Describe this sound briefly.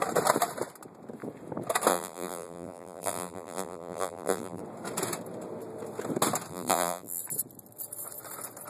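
Irregular rustling and buffeting crackles on a handheld camera's microphone.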